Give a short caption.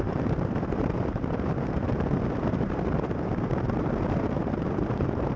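Wind buffeting the microphone of a camera mounted on the outside of a moving car, mixed with tyre and road noise; a steady, loud, low noise with no change.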